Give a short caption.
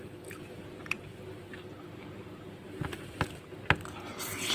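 Close-miked eating: a plastic spoon scraping and clicking against rice, fried beef lung and the paper wrapping, with biting and chewing, as scattered short ticks and clicks.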